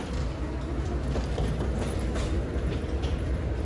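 Steady low rumble of airport boarding-gate background noise, with a few short knocks, the loudest about one and a half seconds in.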